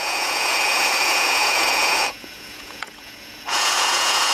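Air drawn through the empty OBS Engine and OBS Engine Nano vape atomizers, both with their airflow fully open and no coils fitted. One steady hiss lasts about two seconds, there is a sharp click about three seconds in, and a second hiss begins near the end. The Nano, with its side airflow, gives a slightly noisier and more peculiar sound.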